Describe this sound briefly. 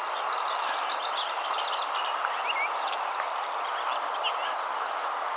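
Steady outdoor background noise with scattered faint, short, high chirps and calls from small animals.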